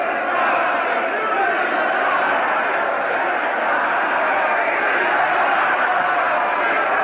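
A large crowd of men shouting and cheering together without a break, from an old 1930s film soundtrack.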